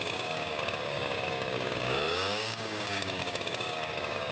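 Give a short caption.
Tomos Colibri special racer's 50 cc two-stroke single-cylinder engine running through its specially adapted racing exhaust. It is revved by hand in repeated throttle blips, each rising sharply and sinking back.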